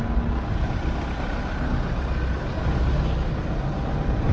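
A car engine idling steadily, a low even rumble with no sudden changes.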